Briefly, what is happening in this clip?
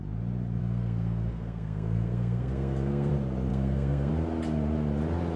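A Troller 4x4's engine revving under load as it climbs a steep sandy rut.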